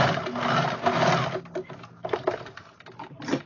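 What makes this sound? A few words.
sewing machine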